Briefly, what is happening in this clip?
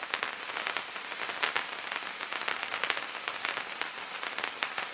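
A Bright Star 'Wizards Wands' hand-held fountain firework burning steadily: a continuous spark-jet hiss, peppered with many small, quick crackles from the sparks.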